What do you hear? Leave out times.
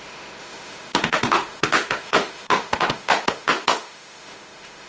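Hands patting a cat's flank and back like bongos.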